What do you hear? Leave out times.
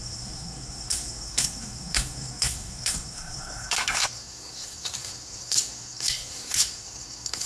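A steady high-pitched drone of insects.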